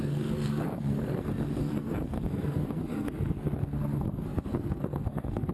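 Offshore racing powerboat engines running at speed, a steady drone, under heavy wind buffeting on the microphone.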